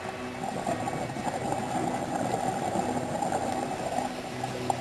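Underwater sound picked up by a dive camera: a steady crackling, bubbling hiss.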